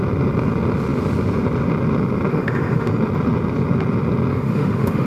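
Bunsen burner flame burning under a crucible, a steady rushing noise, with a faint click or two.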